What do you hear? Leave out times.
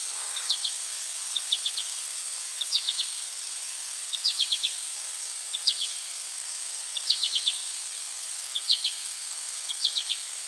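Insects calling: a steady high-pitched trill throughout.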